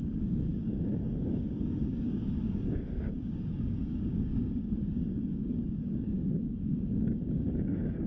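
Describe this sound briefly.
Wind buffeting the microphone of a moving camera: a loud, steady low rumble.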